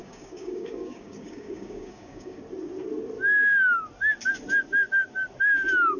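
Norwich Cropper pigeons cooing in low, rolling phrases. About halfway in, a clear whistle cuts in on top: a falling note, six short quick notes, then another falling note.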